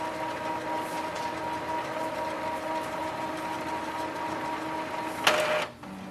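Epson inkjet printer running its printhead cleaning cycle: a steady mechanical whir with a steady whine. About five seconds in comes a brief louder mechanical noise, then the whine cuts off, leaving a quieter low hum.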